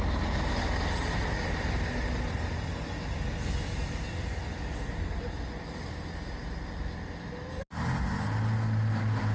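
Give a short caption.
Northern Class 158 diesel multiple unit running into the station.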